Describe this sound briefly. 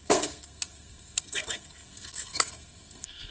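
A Husqvarna chainsaw's small two-stroke engine revving up and down in quick throttle blips.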